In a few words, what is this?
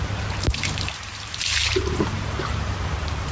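tap water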